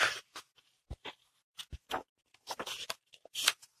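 Pages of a picture book being handled and turned: faint, short paper rustles and taps, the loudest just after the start and again near the end.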